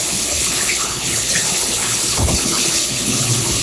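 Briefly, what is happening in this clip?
Kitchen tap running into a sink with a steady rush of water.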